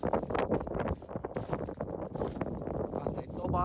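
Wind buffeting the phone's microphone, starting suddenly about a quarter second in and rumbling on unevenly.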